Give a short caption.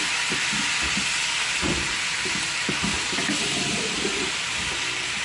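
Pork and vegetables sizzling in a wok, with soy sauce just poured in, while a wooden spatula stirs them, scraping and knocking against the pan several times.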